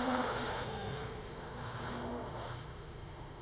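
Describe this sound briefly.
Oxy 2 electric RC helicopter flying at a low 3,700 RPM head speed with 205 mm blades.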